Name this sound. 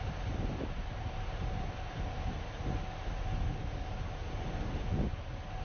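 truck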